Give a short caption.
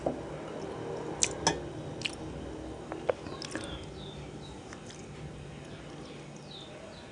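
A hand mixing rice with fish curry on a metal plate: soft wet squishing, with scattered sharp clicks of fingers and nails against the plate.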